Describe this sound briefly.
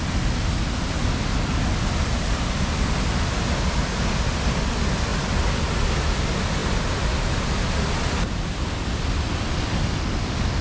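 Large waterfall: a loud, steady rush of falling water that shifts slightly in tone a few times.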